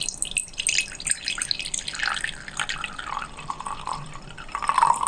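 Red wine poured from a bottle into a stemless glass: steady splashing with gurgling from the bottle.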